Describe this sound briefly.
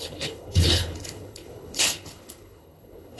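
A person moving about close to the phone: some rustling.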